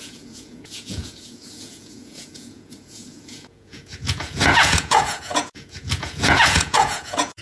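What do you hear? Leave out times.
Chef's knife slicing green chili peppers on a wooden cutting board.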